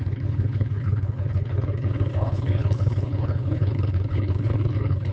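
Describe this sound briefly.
Chevrolet 5.3-litre LS V8 idling steadily on a freshly installed BTR Truck Norris camshaft, with a little lope to it. The engine is still cold and not yet in closed loop, and it carries valve train noise from one side that is put down to rocker or lifter noise.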